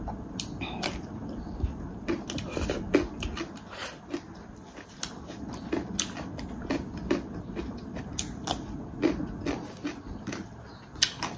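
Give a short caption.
A person eating and chewing, with irregular smacking clicks from the mouth.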